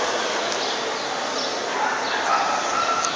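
Busy indoor arena ambience: a steady background din with dogs barking in the distance.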